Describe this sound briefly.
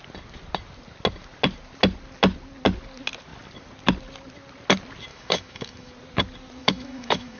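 Small axe chopping and shaping a wooden stick against a log.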